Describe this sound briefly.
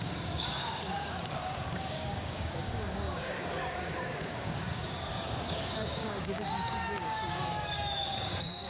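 The steady din of a busy indoor volleyball tournament hall: many voices talking and calling out, volleyballs being hit and bouncing on hardwood courts, and short high sneaker squeaks, all echoing in the large hall.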